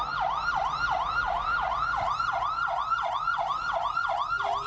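Police siren on a fast yelp, about three and a half rising-and-falling sweeps a second, heard from inside a car in the police escort.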